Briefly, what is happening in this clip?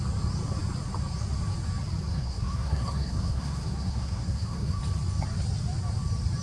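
Steady forest insect chorus: a constant high-pitched buzz with a fainter tone that comes and goes beneath it, over a low steady rumble.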